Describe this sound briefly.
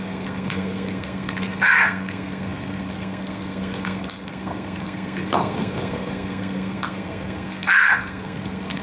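House crows cawing: five loud single caws at irregular intervals.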